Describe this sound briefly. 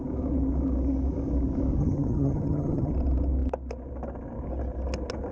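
Wind buffeting the microphone of a camera on a moving bicycle, over the rumble of tyres rolling on an asphalt cycle path.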